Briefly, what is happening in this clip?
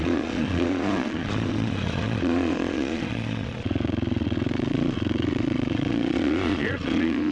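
Husqvarna FX350 dirt bike's 350 cc four-stroke single-cylinder engine running under way, its pitch rising and falling as the throttle is opened and closed. Scattered knocks and clatter come from the bike over rough ground.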